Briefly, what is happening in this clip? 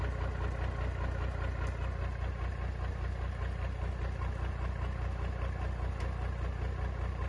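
Diesel engine of heavy earthmoving machinery running steadily.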